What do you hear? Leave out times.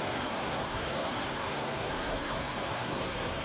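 Shallow rocky creek rushing steadily over stones and small icy cascades.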